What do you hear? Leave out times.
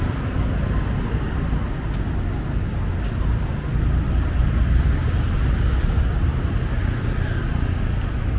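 Street traffic: a steady rumble of passing motor vehicles.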